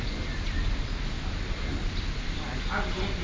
泉州厝公園, Houli Dist., Taichung City - small Park
small Park, traffic sound, A group of workers sleep in the park, Birds sound, Binaural recordings, Sony PCM D100+ Soundman OKM II